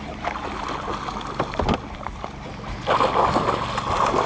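Water splashing at the surface beside a fishing boat for about a second and a half near the end, over wind on the microphone. A few sharp clicks come in the first two seconds.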